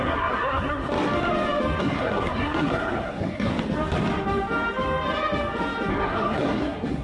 01Ferrel, Portugal. Festa em honra de nossa senhora de Guia. A.Mainenti